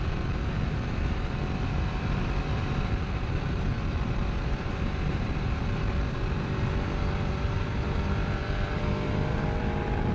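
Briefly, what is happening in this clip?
Ducati 959 Panigale's V-twin running at speed in fourth gear, mostly buried under a steady rush of wind over the microphone.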